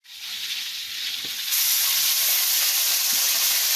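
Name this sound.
frying food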